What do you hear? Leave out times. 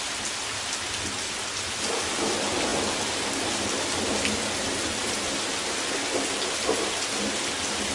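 Steady rain falling and pattering on surfaces.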